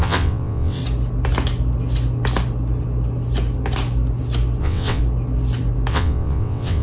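Paper trading cards from a freshly opened Dragon Ball Super booster pack being slid off a stack one at a time. Each card gives a short, sharp card-on-card slide, about two or three a second.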